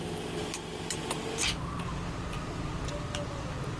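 Spoon and fork clinking and scraping on a plate: a scattering of sharp taps, one of them a short scrape about one and a half seconds in, over a steady background hum.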